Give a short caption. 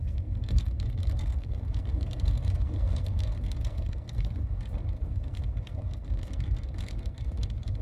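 Car driving on a gravel road, heard from inside the cabin. A steady low engine and road rumble runs throughout, with frequent small clicks and knocks.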